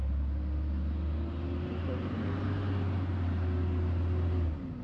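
Garbage truck engine running at raised revs with a loud low rumble, its pitch climbing slowly over the first couple of seconds, holding, then dropping back toward idle about half a second before the end.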